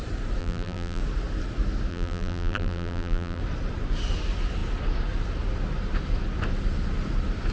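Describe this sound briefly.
Steady city road traffic: the continuous rumble of cars passing.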